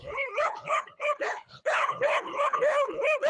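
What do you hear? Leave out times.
Two farm dogs barking fiercely at someone approaching, a guarding warning. A few barks, a short pause.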